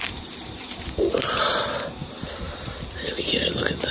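Fingers picking and tearing leftover grass roots and dirt out of a crack in a concrete path: soft scratchy rustling, with a sharp snap just after the start and another about one and a half seconds in.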